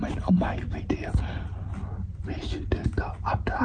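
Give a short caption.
A person whispering close to the microphone, with a few small clicks from handling.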